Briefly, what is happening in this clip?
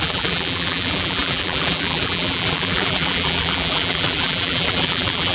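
Water spraying from a garden hose, a steady hiss of spray falling on plants.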